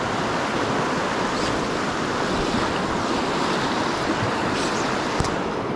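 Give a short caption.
Steady rushing of a fast river running over riffles and small rapids.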